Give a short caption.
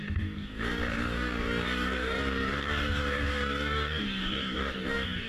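Youth ATV's engine, heard from on board, revving hard under racing throttle, its pitch climbing and dropping again and again as the rider accelerates and backs off.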